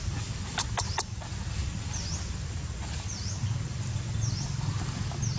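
Three sharp clicks in quick succession about a second in, over a short high chirp that repeats about once a second and a low rumble.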